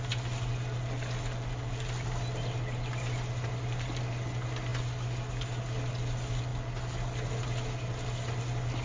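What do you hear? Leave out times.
Small electric motor driving a miniature concrete mixer drum: a steady low hum with scattered light clicks.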